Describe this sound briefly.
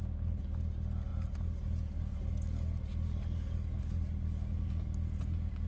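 Yamaha YZF-R3's parallel-twin engine idling steadily.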